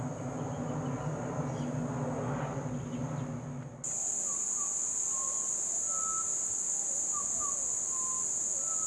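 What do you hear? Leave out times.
Pied butcherbirds singing short, clear, fluting whistled notes.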